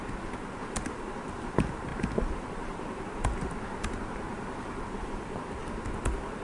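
Computer keyboard typing: about ten slow, irregularly spaced key presses over faint room hiss.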